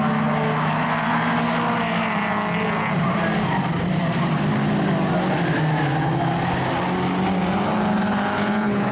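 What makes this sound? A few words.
race car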